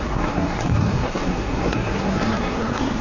Lithuania, Vilnius, a walk
a walk through machine-free part of Ausros Vartai street
Vilnius district municipality, Lithuania, 12 September 2012, 13:05